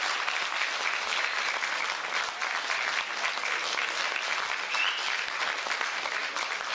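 Audience applauding, a dense steady clapping that cuts off abruptly near the end.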